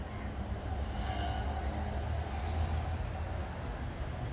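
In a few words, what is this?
traffic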